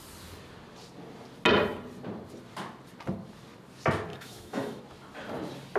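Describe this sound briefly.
Long thin wooden rolling pin knocking, rolling and clattering on a marble pastry table. After a quiet start comes a quick run of wooden knocks.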